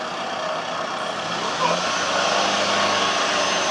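A motor vehicle engine running over steady street noise, its low hum coming in about one and a half seconds in and holding steady.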